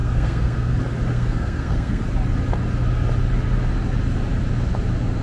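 Steady low mechanical hum, like an idling engine or a running machine, with a faint steady high tone above it.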